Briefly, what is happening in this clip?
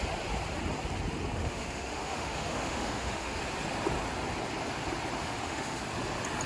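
Small waves breaking and washing up on a sandy beach in a steady wash of surf, with wind buffeting the microphone in a low, uneven rumble.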